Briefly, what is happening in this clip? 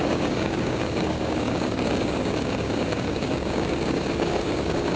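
KTM 990 SMT's V-twin engine running through a LeoVince exhaust while the bike is ridden.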